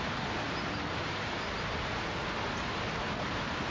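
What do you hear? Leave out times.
Steady outdoor background hiss with no distinct events.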